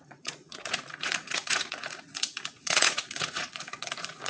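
Rapid, irregular crisp clicking and rustling of things being handled close to the microphone, loudest about three seconds in.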